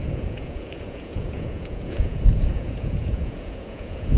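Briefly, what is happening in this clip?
Wind buffeting a mountain biker's camera microphone as the bike rolls fast over dirt singletrack, with rumble from the trail.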